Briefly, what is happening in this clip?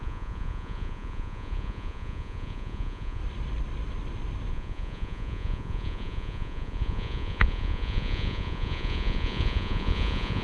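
Wind buffeting the microphone of a bicycle-mounted action camera while riding downhill, over steady tyre and road noise.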